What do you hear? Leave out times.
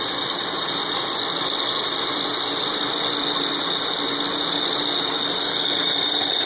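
Bridgeport slotting attachment running, its ram driving a square tool up and down as it cuts the radiused inside corner of an aluminum plate's pocket square.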